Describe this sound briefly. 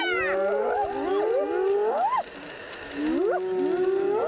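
Several spotted hyenas calling together: overlapping whoops that glide steeply up and fall away again, several at once.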